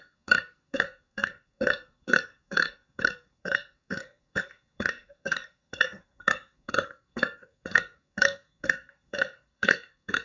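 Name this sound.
burp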